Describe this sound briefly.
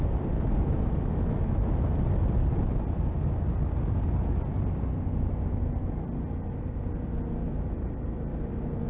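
A Yamaha Ténéré 700's parallel-twin engine running at road speed, with heavy wind rush over the camera mic.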